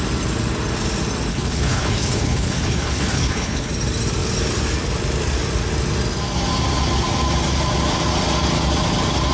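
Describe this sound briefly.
Sideways-seated ride-on bowling-green mower's engine running steadily as it cuts the green.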